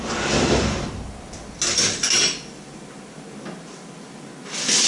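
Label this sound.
water tap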